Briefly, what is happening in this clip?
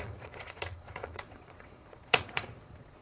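Plastic wire-harness plugs being pushed onto a washing machine's motor control module, with wires handled against its plastic housing: irregular sharp clicks and light rattles.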